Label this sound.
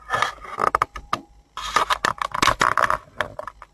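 knitting machine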